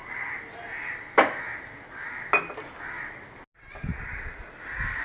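Hand mixing and kneading wheat flour and water into dough in a steel bowl. Two sharp clinks against the bowl come about one and two seconds in, and dull thuds of the dough being pressed come near the end. Repeated animal calls sound in the background.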